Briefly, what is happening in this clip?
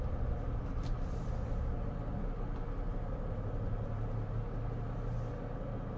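Motorhome engine and road noise heard from inside the cab while driving slowly, a steady low drone that shifts in pitch a few times, with a few light clicks and rattles.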